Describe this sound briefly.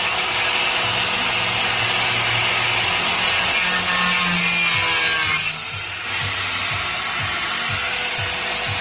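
Corded angle grinder grinding steel studs off a car's engine bay.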